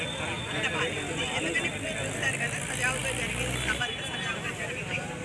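A woman speaking Telugu into reporters' microphones. A low rumble runs under her voice for a couple of seconds midway.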